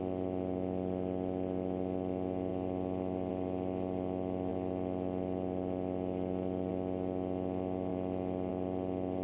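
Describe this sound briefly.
Powered paraglider trike's engine and propeller running steadily in flight: a loud, even drone at one unchanging pitch.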